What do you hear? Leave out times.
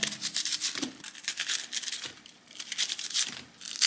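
Kitchen scissors snipping green onions and vegetables, a quick run of sharp crisp cuts.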